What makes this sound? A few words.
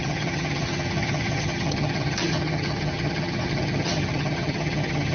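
tractor engine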